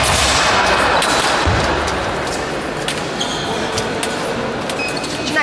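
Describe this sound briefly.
Echoing activity in a large sports hall: voices, scattered thuds and knocks, and short high squeaks like shoes on a wooden floor.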